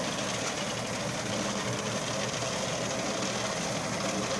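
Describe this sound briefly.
Tractor-mounted reaper cutting standing wheat: the tractor's diesel engine runs steadily under the fast, even chatter of the reaper's reciprocating cutter bar.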